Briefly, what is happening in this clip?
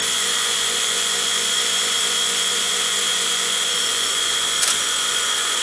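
CNC milling machine spindle running with an end mill cutting a pocket into a steel bar, a steady high whine throughout.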